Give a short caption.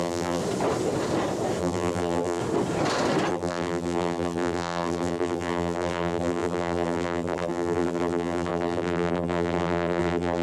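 Narrow-gauge slate and goods wagons rolling past close by: a loud, dense rattle and clatter of wheels and loose iron wagon bodies, with frequent clicks and clanks over the rail joints.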